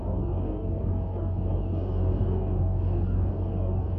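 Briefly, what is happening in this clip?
Tourist boat's engine idling with a steady, deep drone while the boat is moored at the pier.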